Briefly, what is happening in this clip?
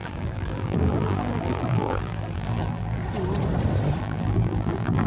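Small boat on the water: a low, steady wash of water with occasional short knocks.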